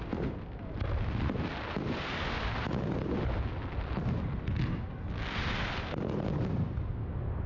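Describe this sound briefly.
Aerial firework shells bursting one after another in a continuous barrage: sharp bangs with crackling and rumbling between them.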